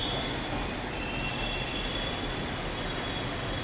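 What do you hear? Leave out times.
Delhi Metro train running on the elevated track.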